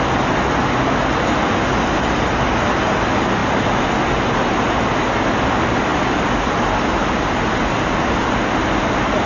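Steady city road-traffic noise: cars passing on a busy street, an even hum with no single vehicle standing out.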